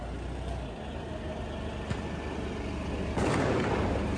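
Heavy armoured police vehicle's engine running with a steady low rumble, cut through by a single sharp, loud bang about three seconds in.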